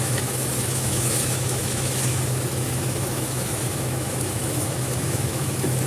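Cauliflower and potatoes sizzling as they are stirred with a wooden spatula in a nonstick kadai, over a steady low hum.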